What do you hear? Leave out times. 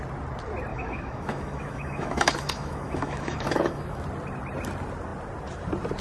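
Footsteps over rubble and scattered debris outdoors, with a few sharp scuffs and clicks against a low steady background hum.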